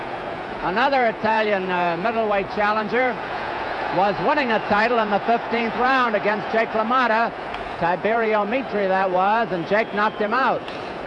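The original American television commentary on the fight: a man talking steadily, fainter than a voiceover would be, over a steady murmur of the arena crowd.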